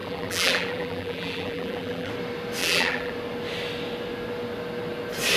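A man's forceful exhalations while doing push-ups: three short, loud breaths out, each a hiss that drops in pitch, about two and a half seconds apart, one per rep, with fainter breaths in between. A steady low hum runs underneath.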